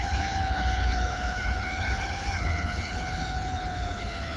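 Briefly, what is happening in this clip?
RC paramotor's motor and propeller whining steadily in flight.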